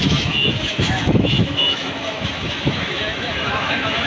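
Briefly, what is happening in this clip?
Busy street noise: vehicles passing and people talking.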